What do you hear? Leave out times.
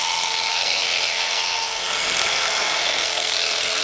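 Electric sheep-shearing handpiece running with a steady hum as its cutter works through an Icelandic sheep's fleece.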